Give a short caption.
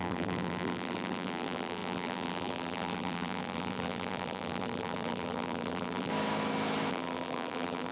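Tow motorboat's engine running at speed.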